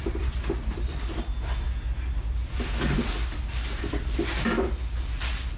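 Plastic bags crinkling and parts knocking as steamer accessories are lifted out of a cardboard box, in scattered short sounds with the loudest knock near the end.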